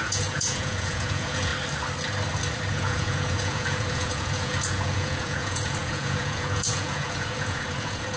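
Thin stream of water from a kitchen faucet trickling steadily into a stainless steel sink, with a few sharp ticks scattered through it and a steady low hum underneath.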